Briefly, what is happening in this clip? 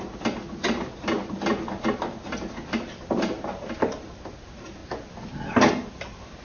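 Handling of a snowblower's plastic push-button starter switch housing: scattered clicks, knocks and rattles as it is worked loose and pried open.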